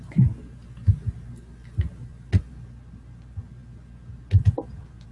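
Scattered sharp clicks and taps of a computer being worked, about eight in all at uneven intervals, the loudest a quick run of three about four and a half seconds in.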